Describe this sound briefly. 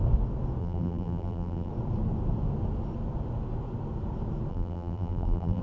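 Mercedes-Benz W212 E-Class driving at city speed, heard from inside the cabin: a steady low rumble of tyre and engine noise, with a few short thumps from the road surface.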